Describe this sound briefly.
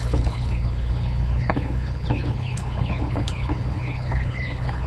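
Outdoor pond ambience: scattered short bird chirps and a few faint clicks over a steady low hum and a thin high steady tone.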